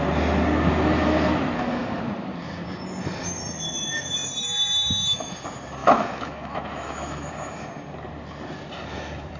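Peterbilt 348 CNG rear-loader garbage truck pulling ahead with its engine running, then its brakes squealing for about two seconds as it comes to a stop at the next cart. A sharp clank follows about six seconds in.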